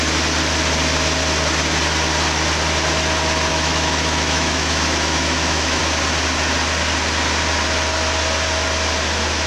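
IDM Fumimatic horizontal-boom greenhouse sprayer running steadily while spraying: a constant machine hum with a hiss of spray over it, slowly fading as it moves away.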